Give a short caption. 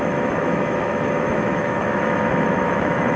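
Paramotor trike engine and propeller running steadily in flight, heard through a Bluetooth headset: a constant drone with a few held tones over a hissing rush.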